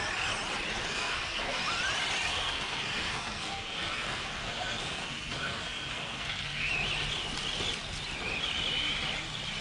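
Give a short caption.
Radio-controlled model buggies racing on a dirt track: their motors and gears whine, rising and falling in pitch again and again as the cars accelerate and slow through the corners.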